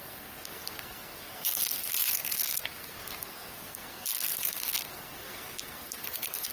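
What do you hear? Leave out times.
Plastic drinking straw crinkling and crackling as a ragdoll cat bats, grabs and bites at it.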